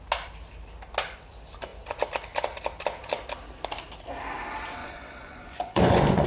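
A cordless drill handled in the hands: two sharp plastic clicks, then a quick run of lighter clicks and taps. About five and a half seconds in comes a louder thump with a rustling clatter.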